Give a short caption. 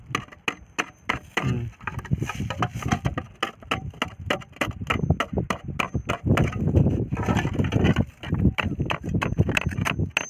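A hammer repeatedly striking a thin tin sheet laid on a granite rock, a quick, uneven run of sharp metallic taps as the sheet's edge is folded over.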